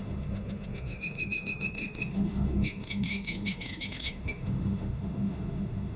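Reed pen (qalam) squeaking and scratching across paper in two strokes. The first starts about half a second in and is a high, rapidly pulsing squeak lasting about two seconds. The second is a harsher scratch of about a second and a half.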